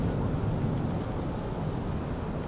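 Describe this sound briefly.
Small birds chirping in short, high calls throughout, over a steady outdoor background hiss.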